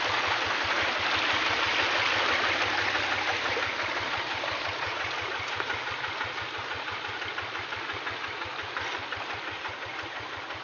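Water rushing over a small irrigation weir, loudest at first and then easing, over the steady low beat of a hand tractor's single-cylinder diesel engine idling.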